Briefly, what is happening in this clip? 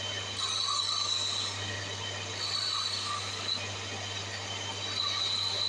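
Wood lathe running with a steady low hum while a turning tool is held against the spinning wooden spindle to cut fine decorative grooves.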